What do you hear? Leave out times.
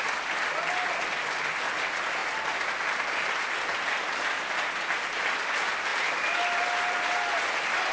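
Audience applauding steadily after a live performance, with a few short calls from the crowd scattered through.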